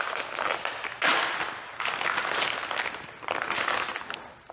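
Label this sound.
paper towel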